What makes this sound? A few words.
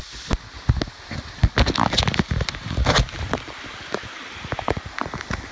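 rushing water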